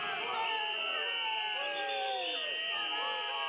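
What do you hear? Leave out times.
A large crowd of protesters shouting and chanting, many voices overlapping, over a steady shrill high tone.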